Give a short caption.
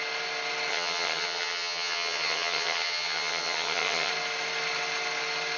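Warco Super Major milling machine running with a steady motor whine.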